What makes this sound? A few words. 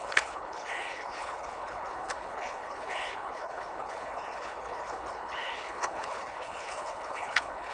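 bird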